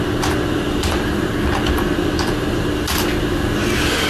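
A few light, sharp clicks and taps, like keys or a mouse being clicked, spaced about half a second to a second apart, with one louder click about three seconds in, over a steady low hum.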